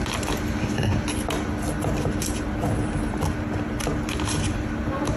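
Scissors snipping a small shape out of a sheet of white A4 paper: a series of short, unevenly spaced snips with some paper handling, over a faint steady hum.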